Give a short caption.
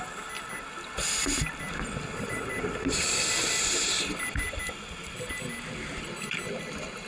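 Scuba regulator exhaust bubbles.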